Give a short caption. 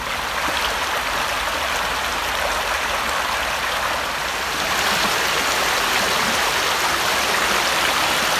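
A shallow woodland river, the Muff River, rushing over stones and small rapids in a steady watery hiss.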